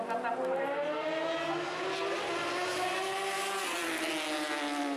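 A 1000cc four-stroke racing superbike accelerating hard past at close range. Its engine note climbs in pitch, then drops sharply as the bike goes by about four seconds in.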